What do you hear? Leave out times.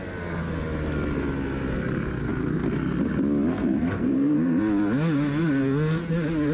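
Off-road racing dirt bike engine revving up and down over and over as the throttle is worked.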